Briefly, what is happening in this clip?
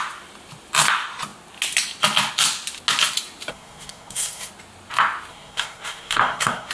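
A chef's knife chopping on a wooden cutting board, dicing onion in quick runs of strokes with short pauses.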